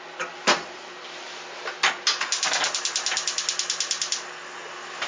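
A ceramic clay pot set down on a gas hob's grate with a couple of knocks about half a second in. Then the gas burner's igniter ticks rapidly, about ten clicks a second for nearly two seconds, as the burner is lit.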